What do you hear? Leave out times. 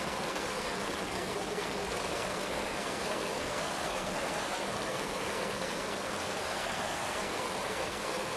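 A steady wash of rushing, rain-like noise with faint held tones beneath it, as in an ambient noise track.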